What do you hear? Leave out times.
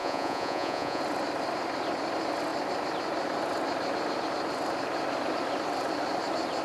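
Steady outdoor background: a constant mid hum and a high hiss with faint fine ticking, unchanging throughout; no train is passing.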